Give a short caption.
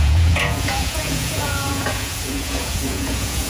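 Squid and sauce sizzling in a hot wok as the sauce goes in and is stirred, a steady frying hiss.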